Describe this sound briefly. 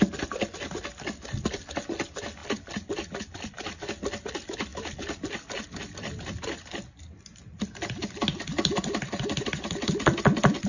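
Glass mason jar shaken hard by hand, a lump of homemade butter and ice-cold water sloshing and knocking inside in a fast rhythm with a few short breaks. This is the rinse that washes the last buttermilk out of the butter.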